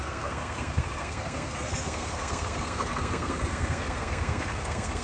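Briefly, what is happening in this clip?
Tractor-driven Rahul Laxmi paddy thresher running as paddy sheaves are fed in.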